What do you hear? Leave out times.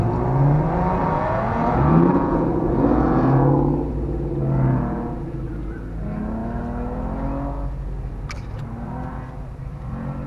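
Car engine heard from inside a waiting car's cabin.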